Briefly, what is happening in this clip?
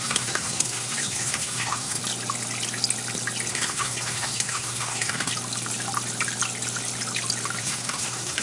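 Water trickling and dripping in a planted paludarium: a steady watery hiss full of small irregular drips, over a steady low hum.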